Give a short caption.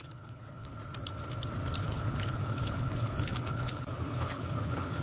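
Light metallic clicks and ticks of a small spanner on the brass nuts and bolts of a brass water-tender tank as they are undone, some in quick runs, over a steady background hum.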